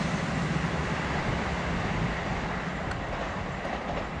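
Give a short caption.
GWR Class 165 Network Turbo diesel multiple unit passing at speed.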